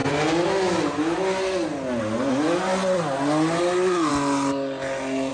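Sports car engine revving hard, its pitch rising and falling several times, then settling to a steady note near the end.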